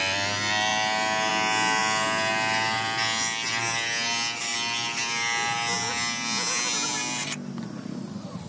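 Bench-mounted electric motor with a cutting disc on its spindle, running with a loud steady whine. The whine climbs as the motor comes up to speed, holds level, and stops abruptly near the end.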